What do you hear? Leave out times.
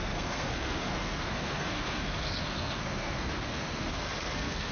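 Muddy floodwater rushing past in a steady, even rush of noise.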